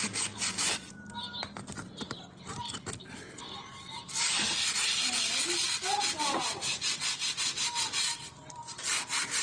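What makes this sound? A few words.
scrubbing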